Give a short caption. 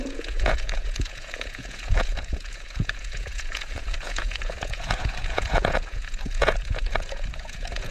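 Underwater ambience picked up by a submerged camera over a coral reef: a steady crackling hiss full of small clicks, with irregular low whooshes of water as the diver moves.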